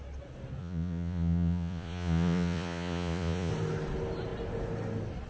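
An engine running and revving: its low pitch climbs and dips about halfway through, then holds steady for a couple of seconds, over beach noise.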